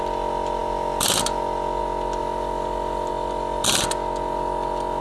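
Draper air impact gun fired in two short, loud bursts about two and a half seconds apart, snugging up car wheel bolts that were first done up finger tight. A steady mechanical hum runs underneath.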